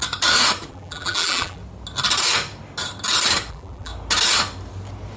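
Cutting edge of a quarter-inch drill bit dragged along a hand file: five short rasping strokes about a second apart. The edge is being filed back to a negative rake angle so that the bit will not bite into brass.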